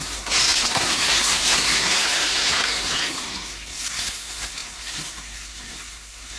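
Leaves and stems of dense brush rustling and scraping against a mule and its rider as they push along an overgrown trail, with small crackles and snaps, loudest for a couple of seconds about half a second in, then fading.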